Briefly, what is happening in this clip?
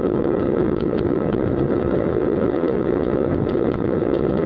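Steady rush of wind over the microphone, with road-bike tyres humming on tarmac, while riding in a group at about 40 km/h. A few brief sharp knocks or clicks cut through.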